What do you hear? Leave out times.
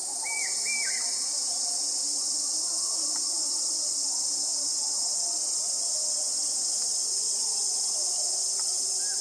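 Steady high-pitched insect drone.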